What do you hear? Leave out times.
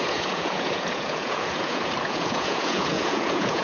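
Small waves washing and gurgling among shoreline rocks, a steady rush that swells a few times as surges come in.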